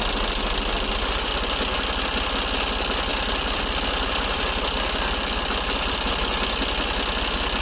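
New Holland 3630 tractor's three-cylinder diesel engine running at a steady, unchanging speed.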